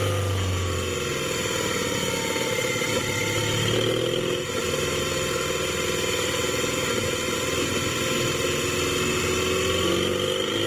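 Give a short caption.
Motorcycle engine running while riding, its pitch rising and falling with the throttle.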